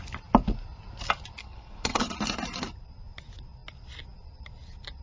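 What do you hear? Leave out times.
Folding knife whittling a wooden stick, shaving it in many short scraping strokes.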